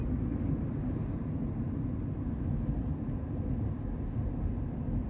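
Steady low rumble of a bus's engine and tyres, heard from inside the bus as it drives along the road.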